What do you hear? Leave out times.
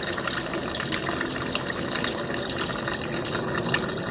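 Water running steadily.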